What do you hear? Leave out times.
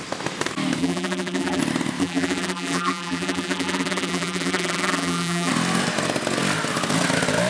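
Trials motorcycle engines revving in short bursts, the pitch sweeping up and down as the throttle is blipped to climb over rocks and roots.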